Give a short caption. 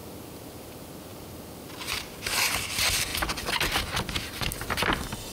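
Paper rustling and crinkling as a letter is handled and unfolded.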